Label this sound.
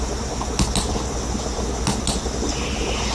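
clicking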